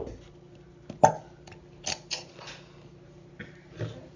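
A handful of sharp clicks and knocks from glue bottles, caps and a stirring utensil being handled over a tabletop, the loudest a little over half a second in, over a faint steady hum.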